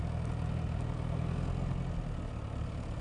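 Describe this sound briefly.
Valtra forestry tractor's diesel engine working as it hauls a loaded log trailer through deep mud.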